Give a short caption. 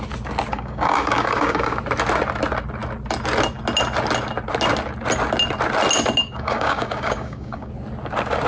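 Whoppers malted milk balls poured from their cardboard box into glass dessert bowls: bursts of small hard balls clattering and clinking against the glass, which rings briefly. There are about six pours.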